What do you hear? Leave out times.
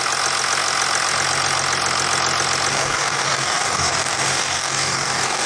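Jeep Grand Cherokee CRD's 3.0-litre V6 diesel remote-started on a cold start: a sharp click.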